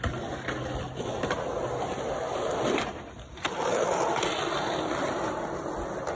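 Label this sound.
skateboard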